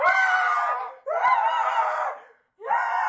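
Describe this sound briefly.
Two people screaming in fright: four long, high screams, the last one the longest.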